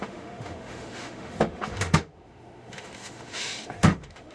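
Several sharp knocks and clicks of a kitchen container being handled and opened, with a brief hissing rustle about three and a half seconds in.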